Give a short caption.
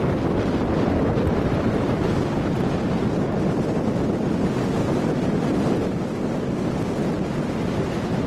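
Steady road noise of a car driving on a slushy, snow-covered road, heard from inside the cabin: tyres hissing through wet slush over a low rumble.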